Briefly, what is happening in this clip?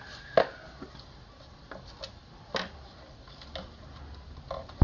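Scattered clicks and knocks of the plastic parts of a disassembled Chevrolet Captiva side mirror and its folding mechanism being handled and turned over.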